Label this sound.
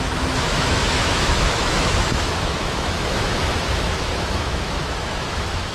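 waterfall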